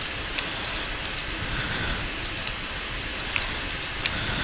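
Sparse clicking from a computer mouse and keyboard while modelling: a handful of short sharp clicks, three of them in the last second and a half, over a faint steady hiss.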